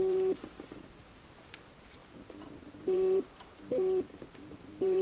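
A short, steady tone sounding four times at uneven gaps, each lasting about a third to half a second.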